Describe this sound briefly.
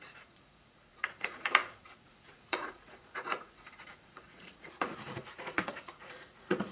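Hand reassembly of an oak table: a leg fitted onto its threaded corner bolt and the hardware tightened by hand and with a screwdriver, giving scattered light knocks, clicks and small metal clinks with some rubbing of wood.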